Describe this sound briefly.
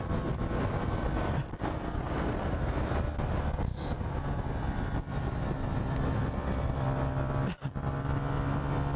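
Hyosung GT125's small V-twin engine running hard at road speed.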